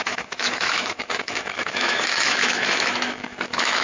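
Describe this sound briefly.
Plastic bag crinkling as it is handled close to the microphone: irregular crackles and sharp clicks.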